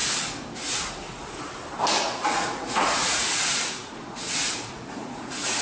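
Angle broom sweeping a concrete floor: a series of about seven bristle swishes, each under a second long and unevenly spaced.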